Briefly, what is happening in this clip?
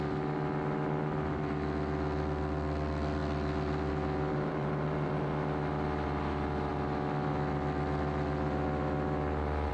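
Vittorazi Atom 80 single-cylinder two-stroke paramotor engine and propeller running steadily in flight.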